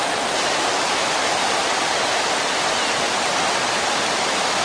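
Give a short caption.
A steady, even rushing hiss, like running water, with no distinct sounds on top of it.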